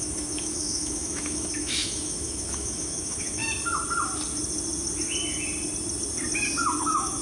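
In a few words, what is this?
birds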